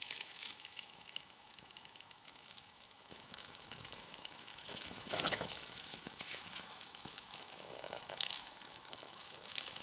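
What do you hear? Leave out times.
Small wood fire in a folding metal camp stove crackling and popping as it catches, with irregular sharp snaps and rustling as kindling is fed in by hand.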